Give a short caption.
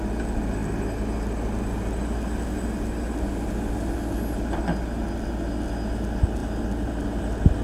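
JCB 3DX backhoe loader's diesel engine running steadily as the backhoe digs and loads cow-dung manure.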